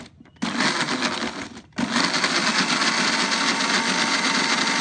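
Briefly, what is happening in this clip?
Small electric blender motor blending whole bilimbi fruit into juice: switched on in a few short pulses with brief pauses between them.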